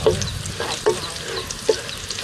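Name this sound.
wok stirring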